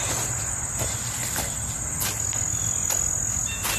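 Outdoor insect chorus, a steady high-pitched trill that holds without a break, with a few faint ticks, the clearest near the end.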